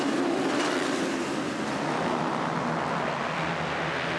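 A full gate of 450cc motocross bikes at full throttle, launching off the start and accelerating together down the start straight. Many engines blend into one dense, steady wall of engine noise.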